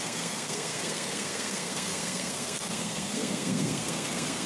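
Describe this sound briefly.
Steady rain falling in a thunderstorm, an even hiss.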